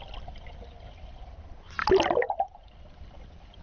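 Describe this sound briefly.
Muffled underwater sound recorded by a camera in its waterproof housing: water swirling and sloshing against the case as the swimmer moves.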